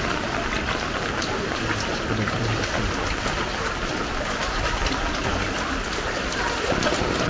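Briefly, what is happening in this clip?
Steady hiss of water in a flooded street, with faint voices a few times.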